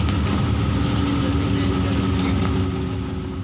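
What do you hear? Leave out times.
Coach bus engine and road noise heard inside the driver's cab while cruising.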